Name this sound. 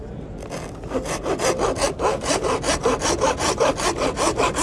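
hand saw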